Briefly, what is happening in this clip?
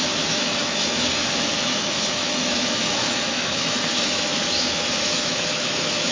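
Wide-format vinyl sticker printer running steadily, its print-head carriage and fans making a constant whirring noise with faint steady tones.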